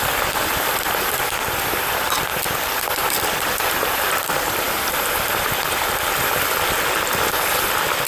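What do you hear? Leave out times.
Food boiling in a cooking pot.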